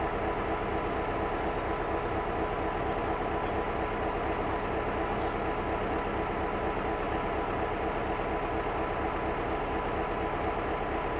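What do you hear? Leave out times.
SŽ 664 diesel-electric locomotive's engine running steadily with a low, even throb.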